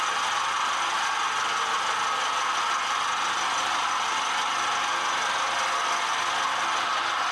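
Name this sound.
milling machine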